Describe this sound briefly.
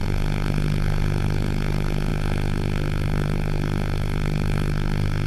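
Steady electrical hum and hiss with no programme sound: the soundtrack of the recording is missing.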